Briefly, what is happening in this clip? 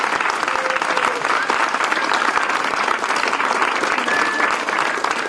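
Audience applauding steadily throughout, with a few voices calling out over the clapping.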